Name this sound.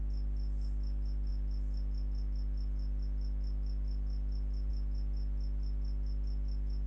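chirping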